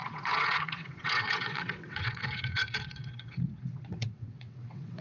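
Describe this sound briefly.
Ice cubes clinking and scraping against a glass as a soda-topped plum sour is stirred: a few sharp single clinks and several stretches of rattling ice.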